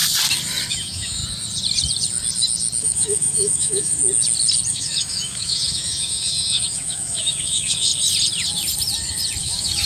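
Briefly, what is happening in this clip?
Outdoor ambience: a steady high-pitched insect drone with birds chirping, broken by a few short rustles and clicks as a nylon fishing net is handled on grass.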